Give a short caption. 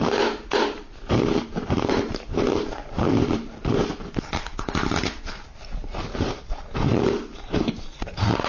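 Close-miked biting and chewing of ice coated in matcha powder: dense crunching and crackling.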